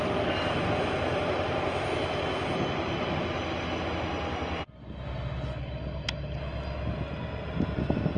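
Train passing close by: a steady roar of wheels on rail with faint steady tones. It cuts off abruptly about five seconds in to a quieter low rumble, with gusts of wind on the microphone near the end.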